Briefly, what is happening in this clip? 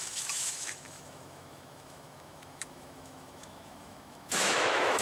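12-gauge shotgun fire.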